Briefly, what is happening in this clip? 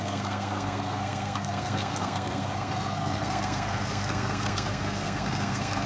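Beko WMB81341LS washing machine filling: water running steadily into the machine over a steady low hum. With its pressure hose disconnected the machine reads as empty and keeps taking in water.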